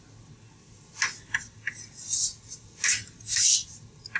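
Chalk writing on a blackboard: three quick taps about a second in, then several short scratchy strokes of the chalk across the board.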